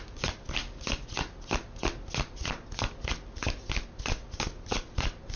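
A tarot deck being shuffled by hand, the cards slapping together in an even rhythm of about three soft clicks a second.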